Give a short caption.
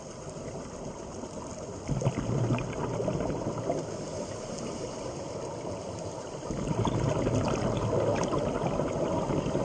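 Scuba regulator exhaust bubbles from a diver breathing underwater.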